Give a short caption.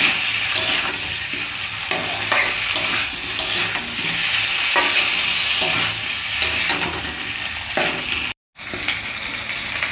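Potato pieces and spices sizzling in hot mustard oil in a kadai, stirred and scraped with a spatula: a steady frying hiss broken by short scraping strokes against the pan.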